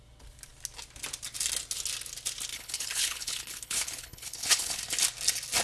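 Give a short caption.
A 2007-08 O-Pee-Chee hockey card pack's metallic foil wrapper being crinkled and torn open by hand.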